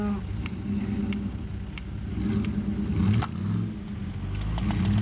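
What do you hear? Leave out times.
Off-road SUV engine revving in repeated rising and falling surges as it works through deep snow.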